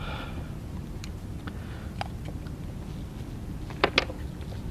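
Light clicks and knocks of fishing tackle being handled while a fish is unhooked on a kayak, with two sharp clicks in quick succession about four seconds in, over a steady low rumble.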